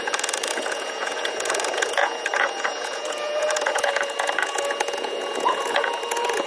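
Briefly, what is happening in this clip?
Hand-held carbide scraper attachment scraping old paint out of the fine grooves of carved wooden bead molding, in short, irregular scratchy strokes with small clicks.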